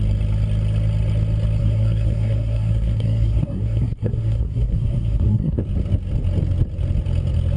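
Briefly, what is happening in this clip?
Cirrus SR-20's six-cylinder piston engine at low landing power, buried under heavy wind rush on the microphone.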